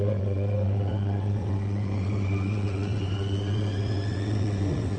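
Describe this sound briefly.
Servis-built Electra Microelectronic 900 6950E washing machine with a steady low hum of its drain pump.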